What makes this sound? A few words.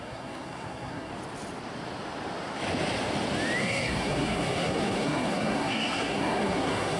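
ocean waves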